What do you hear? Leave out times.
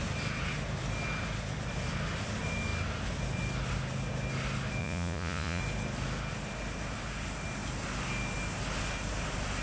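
Heavy-haulage transporter's diesel engine running with a steady low drone, while a high-pitched reversing-type warning beeper sounds in evenly spaced beeps throughout.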